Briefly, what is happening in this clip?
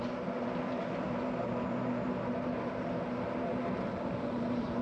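A steady mechanical hum with even background noise underneath.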